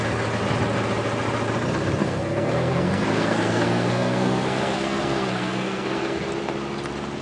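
A car engine as a car drives close past and pulls away, its note rising about two and a half seconds in as it accelerates, then easing off slightly near the end.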